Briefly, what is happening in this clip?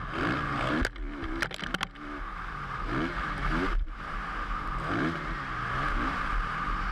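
On-board sound of a motocross bike's engine racing around a dirt track, its pitch rising and falling over and over as the rider revs out and backs off through corners and straights, with wind and chassis clatter mixed in and the sound briefly dropping out now and then.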